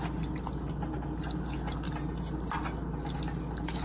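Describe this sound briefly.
Wooden spoon stirring a chunky okra and tomato stew in an enamelled pot: soft wet squelches and a few scattered knocks of the spoon against the pot.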